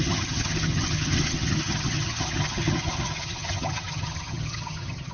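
A restroom plumbing fixture flushing: a rush of water, loudest at the start, that slowly tapers off and dies down near the end.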